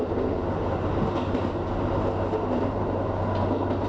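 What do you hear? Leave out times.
Diesel railcar running along the line, heard from inside the car: a steady low engine and running drone, with occasional clacks of the wheels passing over rail joints.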